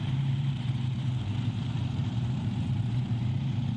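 Heavy Modified pulling tractor's twin supercharged V8 engines idling steadily, waiting to start a pull.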